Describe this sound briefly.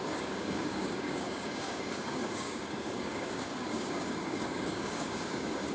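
Freight train of gondola wagons rolling past, steel wheels running over the rails in a steady rumble.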